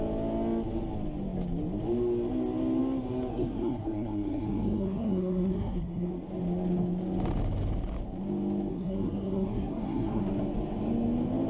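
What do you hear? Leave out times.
Honda S2000's four-cylinder engine, heard from inside the cabin, driven hard on track: its note climbs steeply through the revs, drops sharply at each gear change, and climbs again, several times over.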